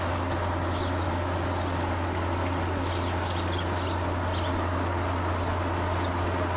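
Short bird chirps come and go over a loud, steady low hum and a constant outdoor background; no clear hoofbeats stand out.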